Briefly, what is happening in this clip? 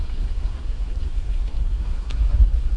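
Water splashing and sloshing as a hooked carp thrashes and rolls at the surface beside a small boat, with many small scattered splashes over a steady low rumble.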